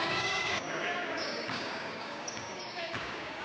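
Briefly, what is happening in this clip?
Indoor basketball game sounds in an echoing gym: players' voices calling out over the play, with the ball bouncing on the hardwood floor.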